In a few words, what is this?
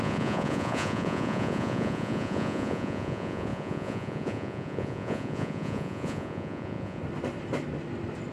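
train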